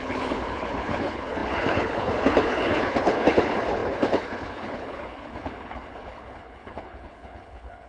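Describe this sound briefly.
Two-car railcar train passing over a level crossing.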